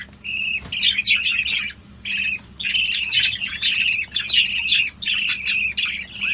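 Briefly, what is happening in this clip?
Budgerigars chattering in a continuous stream of rapid, high chirps and warbles.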